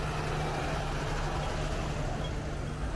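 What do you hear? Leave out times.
Street traffic with a bus engine running close by.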